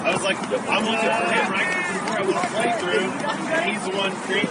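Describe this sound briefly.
Distant shouts and calls from several players and spectators at a soccer match, overlapping, with no clear words.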